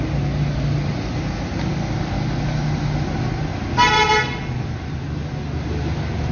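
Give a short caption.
City street traffic: a steady low rumble of passing vehicles.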